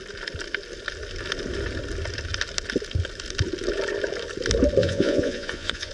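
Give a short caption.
Underwater ambience picked up by a submerged camera: a steady hiss of water with faint crackling throughout.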